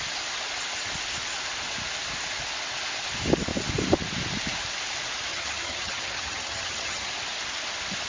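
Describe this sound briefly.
Small mountain-stream waterfall splashing steadily down mossy boulders.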